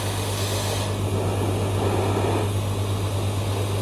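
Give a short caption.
Hot air rework gun blowing a steady hiss over a constant low hum as it melts the solder to mount a replacement memory IC on a set-top box board.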